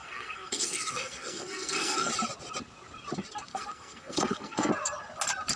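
Pencil scratching across a plywood board as a homemade stick compass marks out the circular woofer cut-out on the speaker baffle. A few sharp knocks come near the end.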